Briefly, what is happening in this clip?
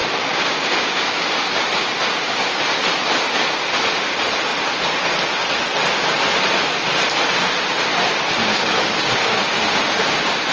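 Very heavy rain pouring down steadily, a dense, even hiss with no let-up.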